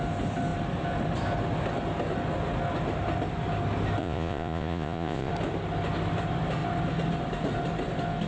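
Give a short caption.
A Japanese level-crossing warning bell rings steadily and repeatedly while a JR Kyushu KiHa 200 diesel railcar approaches and passes, its diesel engine and running gear rumbling.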